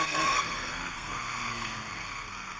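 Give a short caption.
Suzuki AX100 two-stroke single-cylinder race bike engine heard from on board at full throttle, its pitch climbing in repeated rising sweeps, briefly dropping at each gear change and falling away into corners.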